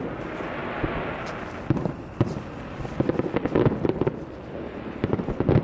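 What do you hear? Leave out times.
Aerial fireworks shells bursting, heard from a distance.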